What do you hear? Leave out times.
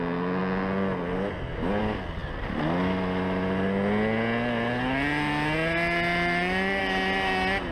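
Dirt bike engine revving up and down repeatedly as the throttle is worked while riding through snow.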